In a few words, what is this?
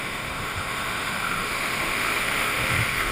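whitewater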